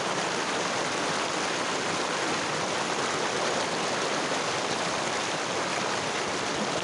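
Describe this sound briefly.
Muddy floodwater rushing over rocks in a swollen mountain river, a loud steady roar of turbulent water.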